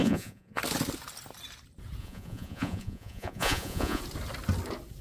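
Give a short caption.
Glass bottles and jars being smashed: a string of sharp breaking impacts and clinks.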